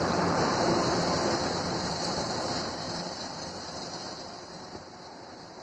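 Twin-section 2M62U diesel locomotive running past, its two-stroke 14D40 diesel engines and wheels sounding close at first. The sound then fades steadily as the locomotive draws away, from about two and a half seconds in.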